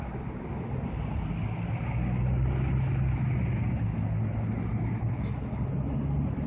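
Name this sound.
road traffic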